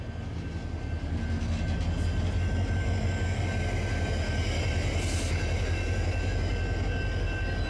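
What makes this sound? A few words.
train horn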